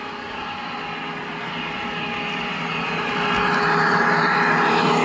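Model electric locomotive and coaches running on the track: a motor whine with the rush of wheels on rail, growing louder as the train approaches and passes close by, loudest about four seconds in.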